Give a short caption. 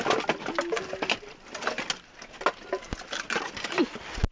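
Split firewood pieces knocking and clattering against each other as they are picked up off a pile and gathered in the arms: irregular wooden knocks.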